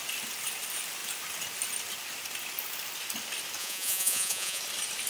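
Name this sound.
rain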